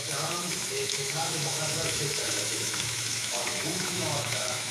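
Sliced red onions sizzling in hot oil with cumin seeds, just tipped into the pan, with a steady hiss and many small crackles.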